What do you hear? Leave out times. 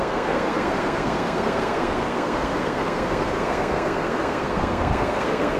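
River water running over rocks in a shallow riffle: a steady, even rushing.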